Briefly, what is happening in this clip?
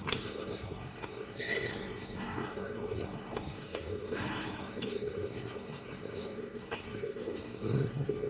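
A cricket trilling on one steady, unbroken high note, over the chewing and mouth noises of a person eating with his fingers.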